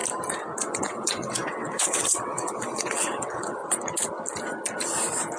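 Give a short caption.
Close-up eating sounds of two people eating rice and curry with their hands: chewing and the squelch and scrape of fingers mixing rice on plates.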